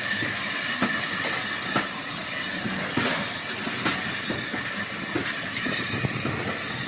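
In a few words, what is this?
steam locomotive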